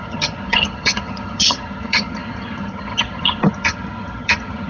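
Scattered sharp clicks and taps, about a dozen at uneven intervals, with one heavier knock about two-thirds of the way through.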